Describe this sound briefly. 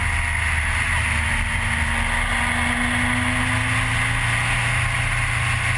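Triumph Trophy motorcycle engine under way on the road, its pitch rising and falling several times as the rider speeds up, changes gear and eases off. Strong wind rush on the bike-mounted microphone runs underneath.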